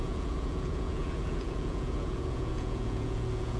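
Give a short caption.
Robinson R44 helicopter's rotor and engine running steadily, heard from inside the cabin, during a practice 180-degree autorotation descent.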